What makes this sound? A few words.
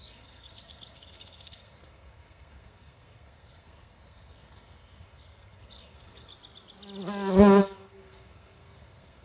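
insect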